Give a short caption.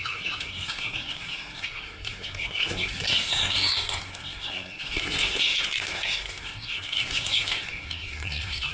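A flock of chickens clucking and chirping continuously over a low steady hum, with a few louder rustling flurries.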